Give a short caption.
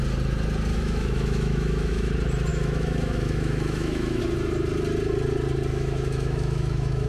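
Cub Cadet CC30H riding lawn mower's engine running steadily while mowing, its pitch wavering slightly as it moves across the lawn.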